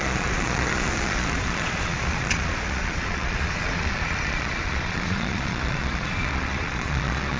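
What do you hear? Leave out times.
Steady vehicle and traffic noise, a constant low rumble of engines with no change in level.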